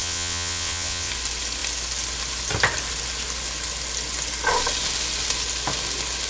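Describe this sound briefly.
Chopped onion sizzling steadily in hot olive oil in a pot.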